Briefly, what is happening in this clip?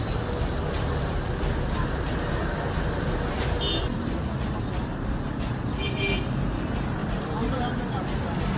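Street ambience: a steady wash of road traffic noise with voices in the background and a few short tones scattered through it.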